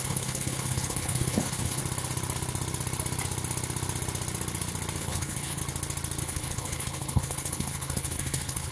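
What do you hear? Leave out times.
Small RW-BL1K live-steam model engine running steadily at speed, a fast even chuffing with steam hiss, turning a small generator through its new brass drive pulley.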